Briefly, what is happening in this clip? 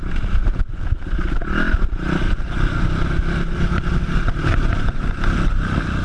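Yamaha four-stroke single-cylinder dirt bike engine heard from on board, running under changing throttle so its pitch keeps rising and falling. Short knocks and clatter from the bike run through it as it rides over a bumpy dirt trail.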